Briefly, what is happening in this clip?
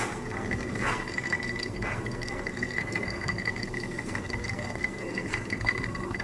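Gulps of a Bloody Mary drunk from a glass.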